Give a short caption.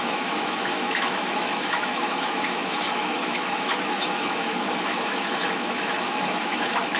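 A steady hiss with a few light clicks and taps scattered through it, as hands handle the metal element flange and nuts on the underside of an electric water heater.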